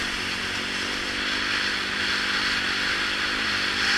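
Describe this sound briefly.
Yamaha YZ450F single-cylinder four-stroke dirt bike engine at riding speed, with heavy wind rush on a helmet camera.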